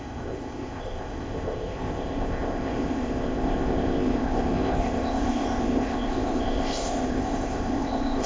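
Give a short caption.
SNCF X2200-series diesel railcar running along the line, with a steady drone and rail noise.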